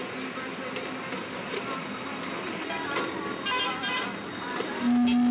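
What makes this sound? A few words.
street noise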